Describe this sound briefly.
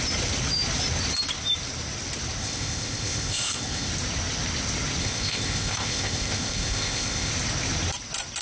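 Sharp wooden knocks at an uneven pace: bamboo rails being driven into the uprights of a bamboo chair frame with a wooden mallet.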